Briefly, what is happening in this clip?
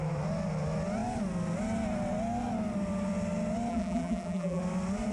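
Five-inch FPV quadcopter's four DYS 2306 2500kv brushless motors and Ethix S3 props, heard from on board, whining steadily. Their pitch dips and rises again several times as the throttle is eased off and pushed on.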